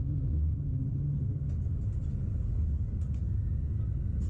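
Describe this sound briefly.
Rhaetian Railway ABe 8/12 electric multiple unit running along the track: a steady low rumble of wheels on rail, with scattered light clicks.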